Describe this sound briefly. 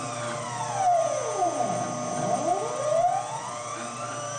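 Stepper motors of a homemade CNC gantry whining as the machine traces a circle, their tones gliding with axis speed.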